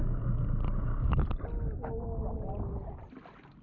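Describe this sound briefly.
Wind rumbling on the microphone in an open aluminium dinghy, with a few sharp clicks and knocks.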